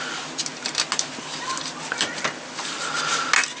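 Small plastic model-kit parts and a precision screwdriver being handled: a scatter of light clicks and taps as the battery-compartment block is fitted against a bulkhead wall, the sharpest click shortly before the end.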